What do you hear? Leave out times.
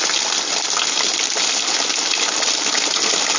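Soft, steady water sound from a nature-sound background track: a crackling hiss dense with fine patter.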